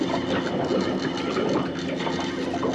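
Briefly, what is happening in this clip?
Small boat's engine running steadily at low revs, with water splashing against the hull.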